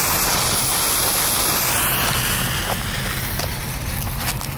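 Lit fuse of a small flashing strobe firework burning with a steady hiss that fades over the second half.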